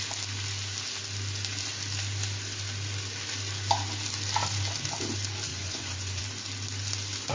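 Onion podi dosa frying face-down on a hot dosa tawa, the onion-topped side against the pan, giving a steady sizzle with fine crackling. A low hum runs underneath.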